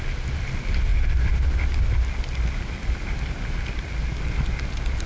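Wind buffeting the microphone on a moving chairlift: a steady low rumble with a few faint clicks.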